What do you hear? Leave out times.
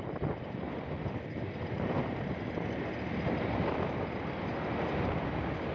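Wind rushing over the microphone on a moving motorcycle, mixed with the bike's engine and road noise.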